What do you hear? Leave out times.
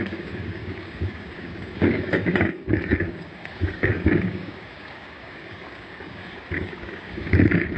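Mountain bike rolling along a leaf-strewn dirt singletrack, heard through a handlebar-mounted camera: steady tyre rumble with irregular rattles and knocks as the bike goes over bumps.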